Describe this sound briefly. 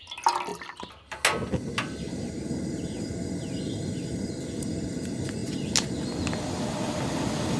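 Water poured from a bottle into a small camp kettle, amid clicks and knocks of the kettle and lid being handled.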